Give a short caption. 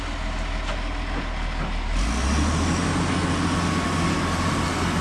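Case crawler dozer's diesel engine working under changing load as it pushes soil and brush.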